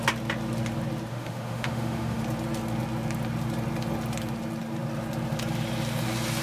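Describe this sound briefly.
Sliced pork belly and shiitake mushrooms sizzling in a hot wok, stirred with a wooden spatula that clicks against the pan.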